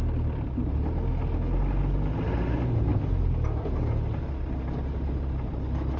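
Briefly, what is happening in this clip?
Land Rover engine running while driving, heard from inside the cab, with steady low drone and rumble.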